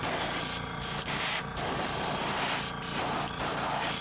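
Airbrush hissing as it sprays paint, with several brief breaks in the air flow.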